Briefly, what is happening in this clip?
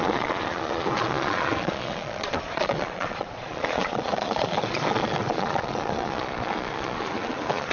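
Skateboard wheels rolling over skatepark concrete, with sharp clacks of the board popping and landing several times.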